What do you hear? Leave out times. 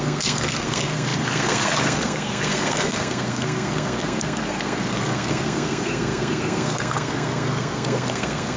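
A pump's motor runs steadily with a low hum, likely pumping out floodwater through the discharge hose. Water sloshes and splashes now and then around wading boots.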